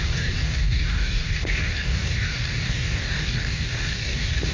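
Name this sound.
wind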